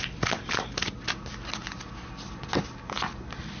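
A tarot deck being shuffled by hand: short, sharp snaps of cards striking together, several in quick succession in the first second or so, then two more near the end.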